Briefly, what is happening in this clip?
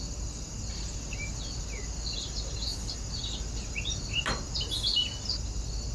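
A steady high-pitched insect drone of summer woodland.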